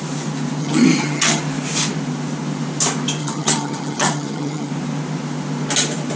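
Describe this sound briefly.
Metal hand tools and sockets clinking and knocking as they are sorted through at a workbench: scattered sharp clicks.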